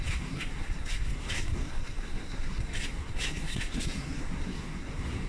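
A watercolour brush scrubbing in a pan of yellow ochre paint, picking up colour: several faint, short, scratchy rubs in two bursts.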